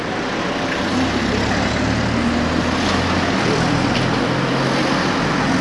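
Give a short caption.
Urban street traffic: motor vehicles running and passing close by in a steady, dense noise.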